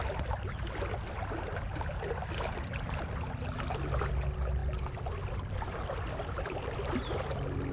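Fast, shallow river water rushing and splashing over rocks, a steady wash of noise with a light crackle throughout.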